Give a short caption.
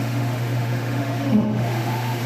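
Wide-format inkjet printer with an XP600/DX11 printhead printing: the carriage motor whines up and down in pitch as the head sweeps across.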